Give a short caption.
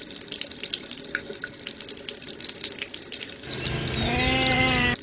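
Splashing and dripping water from a person swimming breaststroke in a lake, with constant small splashes from the strokes.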